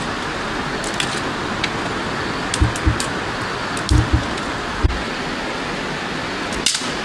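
Small handling noises as cooked fish is pulled apart by hand over a pan: scattered sharp clicks and a few soft low thumps over a steady hiss, the loudest click near the end.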